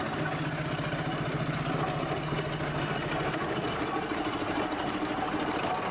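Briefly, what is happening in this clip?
Garrett compound steam tractor running along a main road at low speed.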